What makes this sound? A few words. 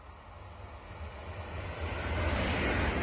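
freight train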